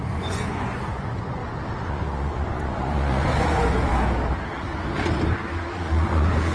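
Highway traffic passing close by: steady tyre and engine noise over a low rumble, swelling as a vehicle goes past about three to four seconds in.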